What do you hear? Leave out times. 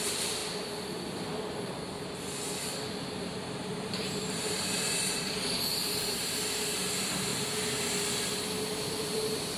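Steady workshop machinery noise: a continuous hum with a high whine over hiss. The highest hiss drops out briefly several times.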